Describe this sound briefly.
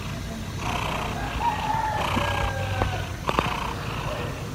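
Himalayan cat purring faintly right at the microphone, the purr swelling and easing in a slow rhythm with its breathing.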